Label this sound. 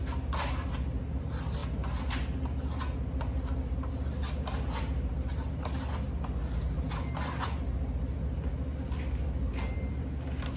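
plaster trowel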